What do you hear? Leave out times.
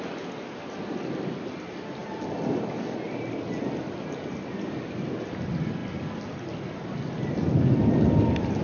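Thunder rumbling over steady rain on wet pavement.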